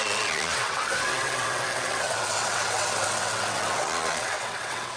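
Kawasaki Z1000SX's inline-four engine running at low revs while the new bike is being run in. There is a short rise and fall in revs about four seconds in.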